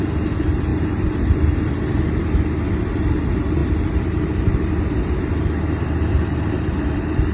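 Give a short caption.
Electric fan heater running close by, a steady low rumble of blowing air with no change in speed, with a few light knocks from handling.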